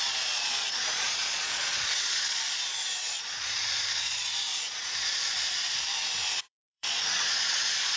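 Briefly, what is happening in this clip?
Handheld angle grinder with a flap disc grinding a steel sword blade. A steady high grinding hiss whose pitch dips and rises as the disc bears on the steel.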